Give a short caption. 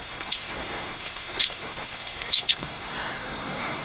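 Masking tape and plastic sheeting being cut and torn while masking a car's engine bay.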